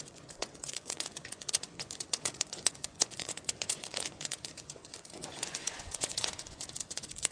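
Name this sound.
crackling wood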